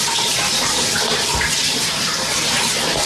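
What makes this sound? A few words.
water tap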